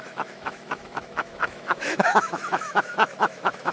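A man laughing in a long, even run of short bursts, about four a second, with a drawn-out voiced stretch in the middle.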